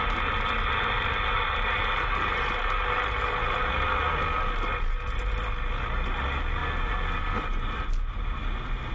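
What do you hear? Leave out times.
President Lincoln II+ CB radio receiving on lower sideband on channel 38: steady static hiss with faint steady heterodyne whistles and garbled, unintelligible sideband voices from distant stations on the band. Under it is the low rumble of the moving vehicle.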